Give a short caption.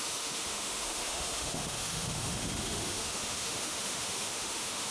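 Steady rain falling.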